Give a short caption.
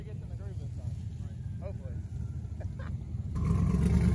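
Twin-turbo Camaro drag car's engine revving up and down.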